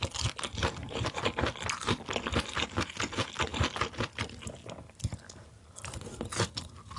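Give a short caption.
Close-miked chewing of grilled mullet gizzard, a firm, chewy organ, giving dense, irregular crunchy and wet mouth clicks.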